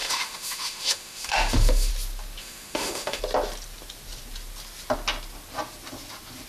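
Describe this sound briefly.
A deck of oracle cards being handled and shuffled by hand.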